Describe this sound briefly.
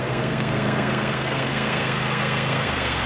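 Zero-turn riding mower engine running hard while mulching thick, tall weeds.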